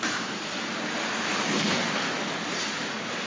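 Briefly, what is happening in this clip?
Ice hockey play: sharp clacks and knocks of sticks, puck and skates over a steady hiss, about seven of them.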